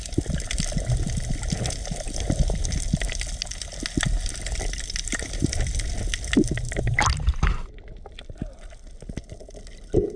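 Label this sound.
water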